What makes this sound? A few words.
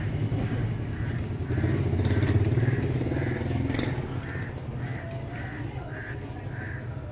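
crow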